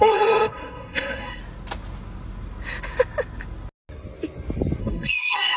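A car horn blares in one short, loud blast about a quarter second in, sounded to startle a pedestrian standing in front of the car. After a cut, near the end, comes a high cry that falls sharply in pitch.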